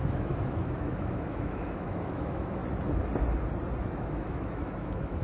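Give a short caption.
Car driving along a street, heard from inside the cabin: a steady rumble of engine and tyre noise.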